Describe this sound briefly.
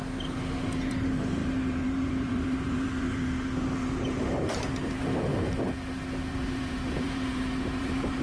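Steady drone of a car ferry's machinery on the open deck at sea, with a constant low hum and wind buffeting the microphone.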